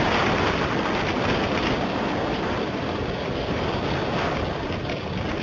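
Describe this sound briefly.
Wind buffeting the microphone of a small camera hanging from a kite in flight.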